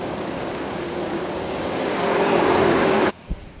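Honda Cadet racing karts' small four-stroke engines running as a pack on track, a steady engine noise that grows louder about halfway through and then cuts off abruptly near the end.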